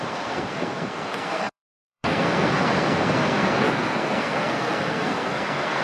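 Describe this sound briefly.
Steady rush of ocean surf mixed with wind on the microphone.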